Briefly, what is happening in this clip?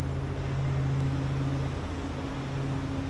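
Diesel engines of the Great Lakes freighter H. Lee White, a pair of EMD diesels, running with a steady low hum and rumble as the ship passes close by.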